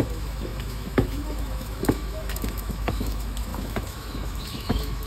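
A series of short, light knocks, about one a second, over a steady low hum.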